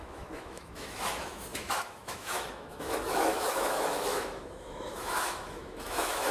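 Hand trowel scraping across a wall as it spreads and smooths a wet finishing plaster, in a series of sweeping strokes of uneven length, the longest about two and a half seconds in.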